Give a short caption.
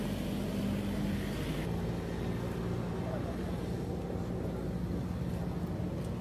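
Jet engines of a four-engine U.S. Air Force C-17 cargo plane running as it taxis, a deep uneven rumble with wind buffeting the microphone.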